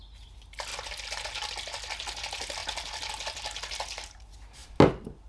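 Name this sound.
container shaking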